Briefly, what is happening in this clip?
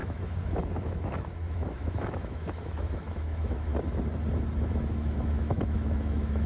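1951 MG TD's 1250 cc XPAG four-cylinder engine running at road speed, with wind noise on the microphone.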